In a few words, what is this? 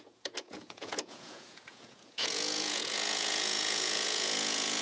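impact wrench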